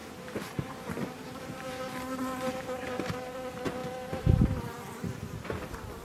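A flying insect buzzing close to the microphone, holding a steady pitch for a few seconds before fading. A few faint ticks and a single low thump come about four and a half seconds in.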